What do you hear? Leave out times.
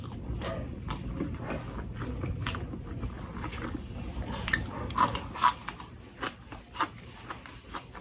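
Close-miked eating sounds of a person chewing mouthfuls of sisig and fried rice eaten by hand: wet chewing with frequent sharp clicks, lip smacks and crunches.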